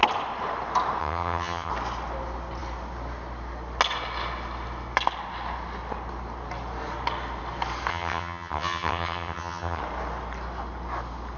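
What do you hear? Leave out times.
Ice hockey skates scraping and carving on the ice, with sharp clacks of sticks and pucks striking scattered through, over a steady low hum.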